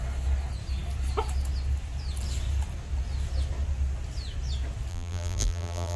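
Chickens clucking, with short high falling chirps scattered throughout and a low steady rumble underneath.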